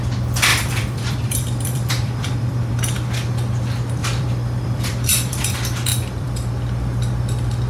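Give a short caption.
Scattered small metal clinks and taps as a drone circuit board and tools are handled in a metal board holder, over a steady low hum.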